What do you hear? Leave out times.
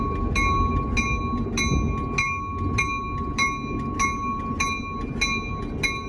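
Passenger cars rolling past with the clickety-clack of wheels over rail joints. After a break, a diesel locomotive runs at a low steady hum while its bell rings in even, repeated strokes.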